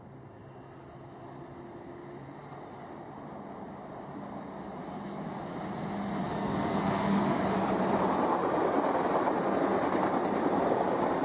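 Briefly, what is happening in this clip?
Great Northern Class 313 electric multiple unit running through the station.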